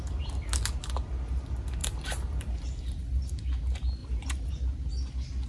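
Close-up chewing and wet mouth clicks of a person eating boiled tiger prawn meat dipped in sauce, with many short, sharp smacks scattered throughout. A steady low hum runs underneath.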